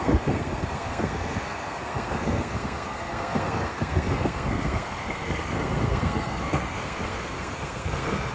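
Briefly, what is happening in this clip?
A 2008 International 4300's DT466 diesel engine running steadily, driving the hydraulic pump of its IMT crane while the boom swings and lowers.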